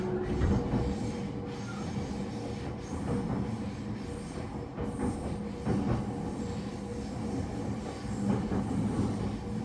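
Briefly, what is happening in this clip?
Running noise heard inside the car of an E231-1000 series EMU as it slows.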